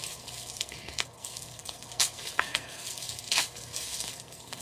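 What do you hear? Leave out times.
Plastic bubble wrap crinkling and crackling as it is unwrapped from a small item by hand, with a few sharp snaps.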